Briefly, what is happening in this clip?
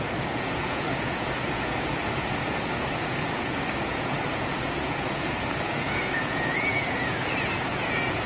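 Water pouring out of the culvert pipes under a low bridge and splashing into a shallow stream: a steady rushing.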